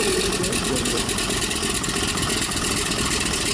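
Old aircraft piston engine running steadily, a dense, even mechanical noise with rapid, regular firing pulses.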